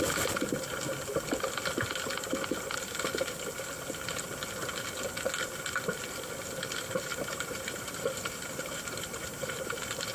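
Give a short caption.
Underwater ambience picked up by a camera in its housing: a steady hiss and hum with scattered crackling clicks.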